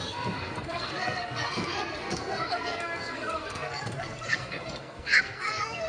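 Indistinct chatter of children and other visitors, with one loud, high-pitched cry rising in pitch about five seconds in.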